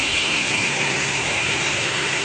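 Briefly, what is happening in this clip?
Graule ZS 170N aluminium circular saw running free after a cut, its motor and spinning blade giving a steady whirring hiss.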